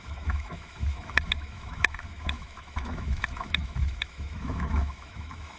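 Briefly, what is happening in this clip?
Whitewater rapids rushing around a canoe's hull, with water splashing against the covered deck. A low, uneven rumble surges and fades, and frequent sharp clicks and knocks are scattered throughout.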